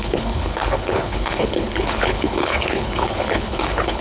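A person chewing a mouthful of sushi roll with closed lips, making irregular soft clicks and crunches several times a second.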